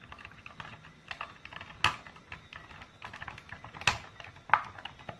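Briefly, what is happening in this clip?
Irregular plastic clicks and taps as the case halves of a Makita 18 V lithium-ion battery are pressed together and its latch is fitted and worked.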